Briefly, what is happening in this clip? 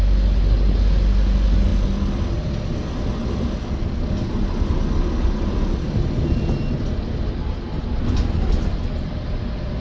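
Inside an Optare Versa single-deck bus on the move.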